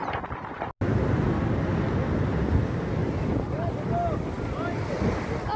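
Rough sea surf breaking and rushing up the beach, with wind buffeting the phone's microphone; the sound drops out for an instant about a second in. People's voices call out over the surf in the second half.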